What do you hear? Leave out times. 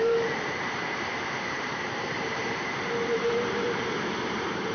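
Lockheed Martin F-22 Raptor's twin Pratt & Whitney F119 turbofans running at ground idle as it taxis.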